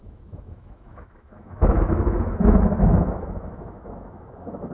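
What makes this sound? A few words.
rumble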